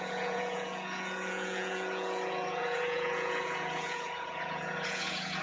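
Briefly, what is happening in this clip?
Radio-controlled scale Eurocopter EC145 model helicopter, its motor and rotors running at flight speed as it lifts off and flies. It gives a steady whine of several held tones over rotor wash noise.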